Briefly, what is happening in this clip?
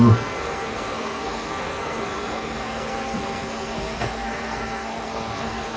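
Cooling fan of a hybrid battery charger-discharger running steadily while the unit discharges a battery pack, with a steady low hum.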